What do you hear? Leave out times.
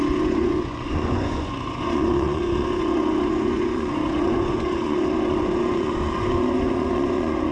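2017 KTM 250 EXC-F dirt bike's single-cylinder four-stroke engine under way on a trail. The revs rise and fall in short pulls.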